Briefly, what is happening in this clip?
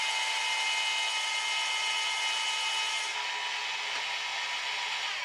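Balancing-machine drill cutting into a Ford 302 crankshaft counterweight to take out weight for balancing: a steady motor whine with cutting hiss.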